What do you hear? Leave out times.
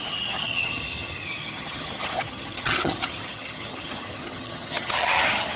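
Handling noise from multi-tools and a nylon belt sheath: a few sharp clicks and taps, and scratchy rustling bursts.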